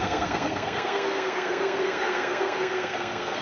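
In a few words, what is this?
train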